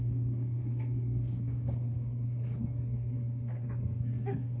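Steady low machine hum, with a few faint light taps scattered through it.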